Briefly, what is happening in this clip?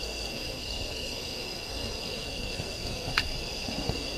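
A steady, high-pitched whine in several level tones.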